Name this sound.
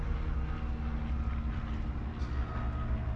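reversing alarm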